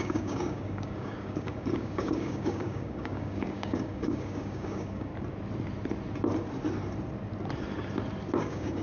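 Wooden spatula stirring nuts in a stainless steel saucepan: faint scraping with scattered knocks and clicks, the sharpest about six and a half and eight and a half seconds in. The nuts are being caramelized in sugar that is still dry and sandy around them.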